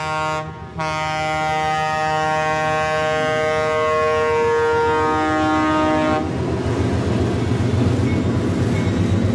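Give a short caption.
ALCO RS-3 diesel locomotive blowing its air horn in the grade-crossing pattern: two long blasts, one short.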